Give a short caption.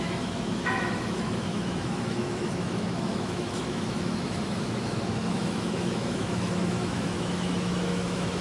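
Industrial panel sanding machine for doors running, a steady mechanical noise with a constant low drone.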